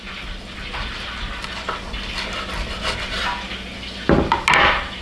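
Knife sawing through the crisp, deep-fried panko crust of chicken cordon bleu on a wooden cutting board, a steady crackling crunch. About four seconds in come a couple of louder knocks and a scrape on the board as the slices are pushed together.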